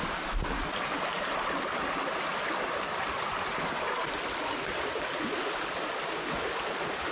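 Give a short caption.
Shallow rocky forest stream flowing and splashing steadily.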